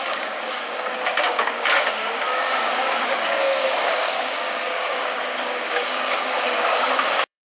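Link-Belt 210 LX excavator's diesel engine running steadily as the machine swings with its log grapple, with a few sharp metal clanks about a second or two in. The sound cuts off suddenly near the end.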